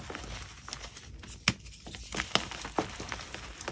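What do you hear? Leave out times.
Pieces of chalk being bitten and chewed close to the microphone.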